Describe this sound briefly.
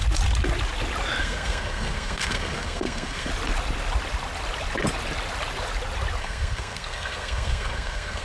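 A small stream trickling steadily.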